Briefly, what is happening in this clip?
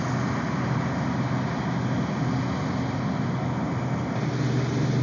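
Claas combine harvester running as it cuts wheat: a steady engine hum under a mechanical noise.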